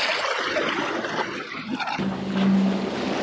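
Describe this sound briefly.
Small boat with electric outboards running across the water: a steady rush of water and wind on the microphone with a steady low hum.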